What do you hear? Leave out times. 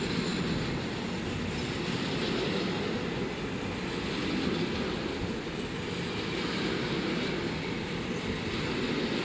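Freight train of high-sided box wagons rolling slowly past, wheels clattering over the rail joints.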